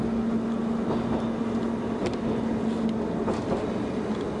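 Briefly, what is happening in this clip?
Kumamoto Electric Railway 5000 series (ex-Tokyu "Green Frog") electric train heard from the driver's cab while running along the track.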